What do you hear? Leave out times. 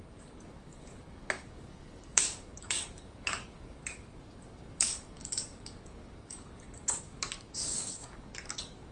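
Snow crab leg shells being cracked and picked apart by hand: over a dozen sharp, irregularly spaced snaps and clicks of breaking shell.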